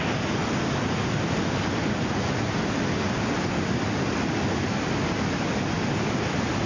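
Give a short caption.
Muddy floodwater rushing and churning in a swollen river, a steady loud roar of water.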